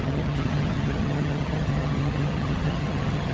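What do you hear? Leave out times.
Diesel engines of a Liebherr mining excavator and a Komatsu 730E haul truck running steadily during loading.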